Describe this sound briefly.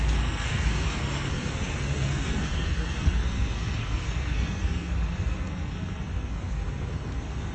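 Steady rain with traffic on a wet city street: an even hiss of rain and tyres on wet pavement over a low, uneven rumble.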